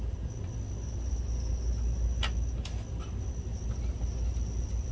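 Steady low rumble with a faint high-pitched whine. Two light clicks come about two and a half and three seconds in, as a PH000 precision Phillips screwdriver works a tiny screw.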